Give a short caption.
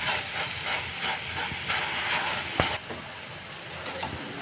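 Oil sizzling and crackling under a layered paratha frying in a non-stick pan, with now and then a sharp click of the spatula against the pan.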